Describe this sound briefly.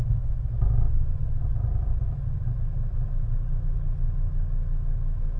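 A car driving slowly, with a steady low rumble of road and wind noise picked up by a camera mounted outside the car.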